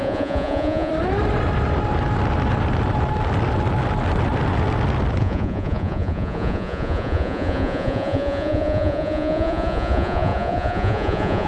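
Onboard sound of a radio-controlled Zelos 48 catamaran with a brushless motor conversion running at speed on the water. The motor's whine steps up in pitch about a second in, drops back around the middle and climbs steadily again in the second half. Under it runs a constant rush of water and wind on the boat-mounted camera.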